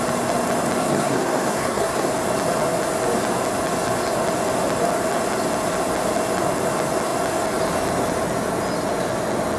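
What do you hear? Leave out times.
Fiber laser marking machine running while it deep-engraves an aluminium plate: a steady mechanical buzz with a constant held tone.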